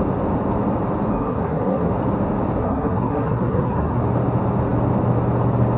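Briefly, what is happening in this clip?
Campervan driving at highway speed: steady engine and road noise.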